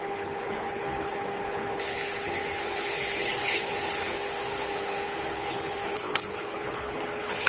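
Cabbage pancake batter frying in hot oil in a pan: a steady sizzling crackle that turns brighter and hissier about one and a half seconds in. A steady tone runs underneath, and there are a couple of sharp clicks of a metal utensil against the pan near the end.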